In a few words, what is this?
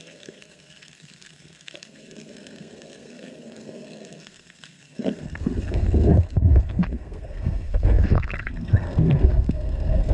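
water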